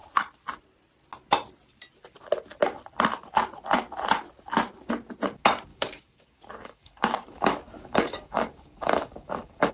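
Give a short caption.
Close-miked chewing of watermelon: rapid crisp crunching bites, in bursts with short pauses between mouthfuls.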